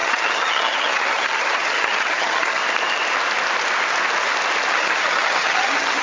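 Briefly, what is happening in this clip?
A large crowd applauding with sustained, steady clapping.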